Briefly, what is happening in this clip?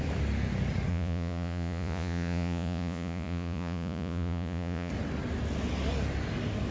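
Street traffic, mostly motorcycles and cars going past on a busy road.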